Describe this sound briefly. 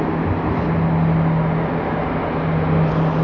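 Engine of concrete-pouring machinery running steadily at one constant speed, a continuous drone.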